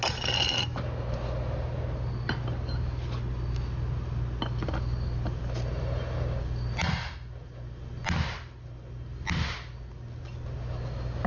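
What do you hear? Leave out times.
Metal clinks and scrapes of a hot copper ingot and its mold being handled with tongs, over a steady low hum.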